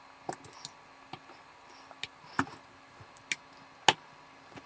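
Scattered light clicks and taps of plastic and metal parts as a Sony TC-K590 cassette deck's tape transport mechanism is handled and worked apart, about nine in all, the sharpest a little after four seconds in.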